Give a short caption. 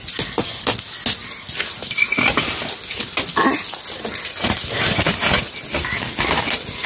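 Irregular light clicks and knocks of utensils against dishes.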